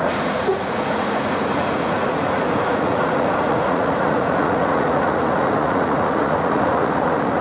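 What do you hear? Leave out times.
A BR Class 45 'Peak' diesel locomotive's Sulzer twelve-cylinder engine running steadily at close range.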